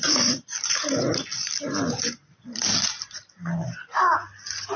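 A plastic baby rattle shaken and knocked against brick paving in short irregular bursts, with a sharp knock about two and a half seconds in, mixed with brief vocal sounds.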